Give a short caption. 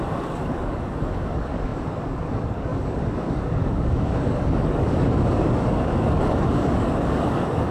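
Sea waves breaking and washing over rocks along the shore.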